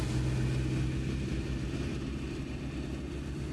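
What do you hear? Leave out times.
Van engine and tyre noise heard from inside the cab while driving on an asphalt road.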